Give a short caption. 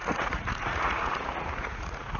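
Skis hissing and crackling as they slide over wet, heavy snow.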